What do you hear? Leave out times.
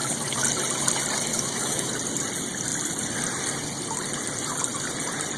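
Steady trickling and gushing of running water in a koi pond.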